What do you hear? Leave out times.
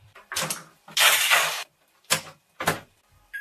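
Kitchen handling sounds of food preparation.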